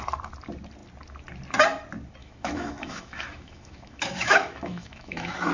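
Spatula stirring chicken and potatoes through thick soy-sauce gravy in a frying pan, with small scrapes and the wet sound of the sauce. Two short, loud sounds stand out, about one and a half and four and a half seconds in.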